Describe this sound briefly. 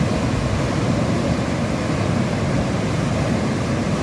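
Turbulent water rushing and churning as it surges out of a concrete lift-irrigation outlet, a steady dense rush, with wind buffeting the microphone.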